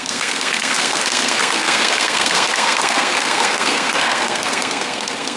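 Audience applause: dense clapping that starts at once, swells, then slowly fades toward the end.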